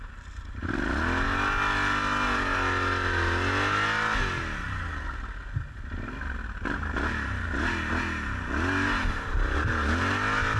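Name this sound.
motorcycle engine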